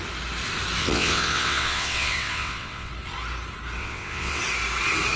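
Radio-controlled car running, with a motor whine and tyre noise, a sharp knock about half a second in, and the whine falling away about two seconds in.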